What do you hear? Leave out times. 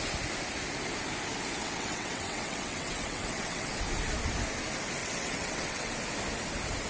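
Muddy floodwater rushing fast down a swollen stream, a steady churning hiss of water.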